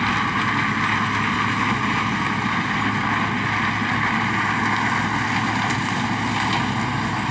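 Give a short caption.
Sugarcane harvester running steadily while cutting cane and elevating it into a truck, its engine drone mixed with the truck's, with a steady whine above the drone. The noise grows gradually quieter as the machines move away.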